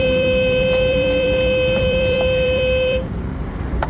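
Car horn sounding in one long, unbroken, steady blast that cuts off abruptly about three seconds in, followed by a few faint clicks. Nobody is at the wheel while the bonnet is up and the engine is being worked on, so the horn is stuck on.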